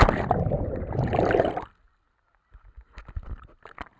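Scuba regulator exhaust: a loud burst of bubbling about two seconds long, then a few faint clicks.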